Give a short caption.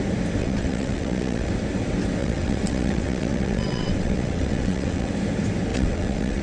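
A car driving slowly on a wet road, heard from inside the cabin: a steady low rumble of engine and tyres.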